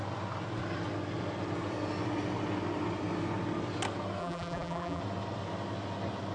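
Grundig front-loading washing machine running with water in the drum, a steady motor-and-drum hum, turning a little faster again. There is a short sharp click about four seconds in.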